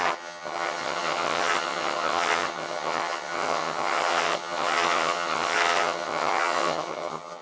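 Iarnród Éireann DART electric multiple unit (8520 class) passing close by over a level crossing: a loud rush of wheel and rail noise broken by repeated clatters, roughly one or two a second, as the wheels run over the crossing. It dies away in the last second or so as the train clears.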